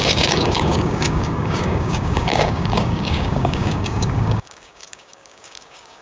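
Small hand tool digging and scraping into soil, with crunching scrapes and small clicks at an uneven pace. The sound cuts off abruptly about two-thirds of the way through, leaving near silence.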